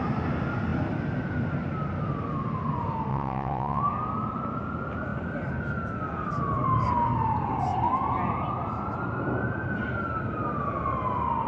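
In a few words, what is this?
siren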